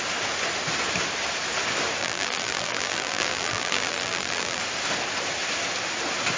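Steady, even background hiss with a few faint light ticks.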